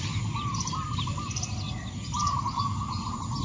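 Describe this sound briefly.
Birds calling in the trees.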